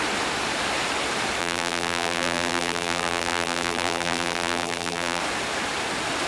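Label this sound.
noise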